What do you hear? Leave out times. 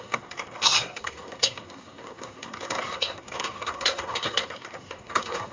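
Irregular small clicks, rustles and scrapes of electrical wires and a plastic junction box being handled as the transformer's wires are disconnected.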